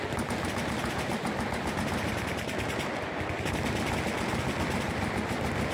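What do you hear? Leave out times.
Many machine guns firing together in sustained automatic fire: a dense, unbroken stream of overlapping shots.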